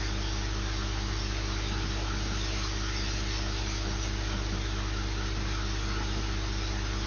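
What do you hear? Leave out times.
Steady low electrical hum with a faint hiss over it.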